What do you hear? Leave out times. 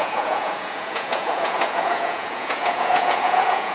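Electric trains passing through a busy station: wheels clicking over rail joints, with a whine that glides up and down in pitch.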